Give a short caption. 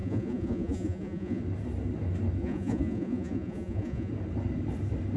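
Commuter train running along the track: a steady low rumble of wheels rolling on rail, with scattered clicks and knocks from the wheels over the rail joints.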